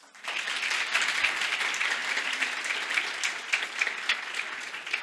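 Audience in a small hall applauding: a few scattered claps, then full applause from about half a second in, easing slightly near the end.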